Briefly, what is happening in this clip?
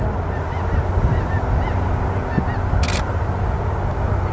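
Boeing 747-8F's four GEnx-2B turbofans running at low power as the freighter taxis on the runway.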